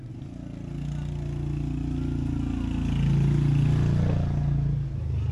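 A motor vehicle's engine passing close by with a steady low hum, growing louder to a peak about three and a half seconds in, then fading.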